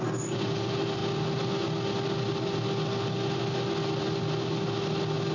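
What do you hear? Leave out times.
A woodworking power tool's electric motor starting up.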